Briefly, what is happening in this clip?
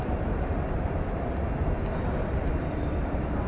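Steady, dense din of a large crowd of pilgrims moving and murmuring, with a heavy low rumble and no single voice standing out.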